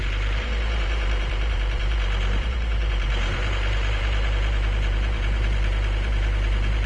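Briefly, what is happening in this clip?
John Deere 326D skid steer's diesel engine running steadily, just back in service after a broken crankshaft repair, with a few brief dips in level.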